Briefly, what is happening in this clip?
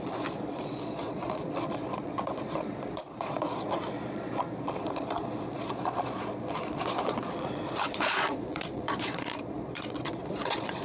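Plastic blister packaging and card of a diecast toy car being pulled open by hand.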